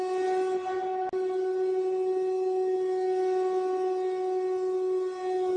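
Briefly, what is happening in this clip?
A loud, horn-like drone held on one unchanging pitch with its overtones.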